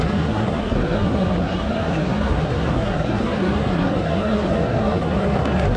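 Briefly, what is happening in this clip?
Steady road and engine noise from a vehicle driving along a road, a continuous rumble with a faint engine note underneath.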